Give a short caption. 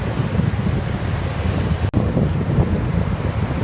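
Wind buffeting the microphone over the steady wash of surf on a sandy beach, with a gusty low rumble.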